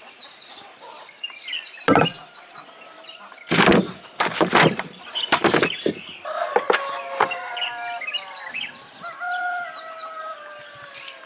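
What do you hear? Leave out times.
Small birds twittering and chickens clucking and crowing, with several loud, sharp knocks and clacks from clay type blocks being handled and set into an iron forme.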